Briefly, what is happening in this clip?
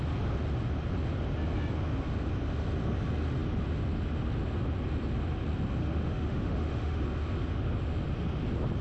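Steady low rumble of a vehicle on the move, with no distinct events.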